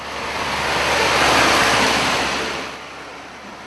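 A rushing noise with no pitch or rhythm, swelling over about a second and a half and fading away by about three and a half seconds in.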